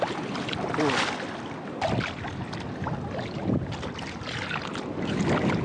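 Ocean water sloshing and lapping right at the microphone, with small splashes and some wind noise on the microphone.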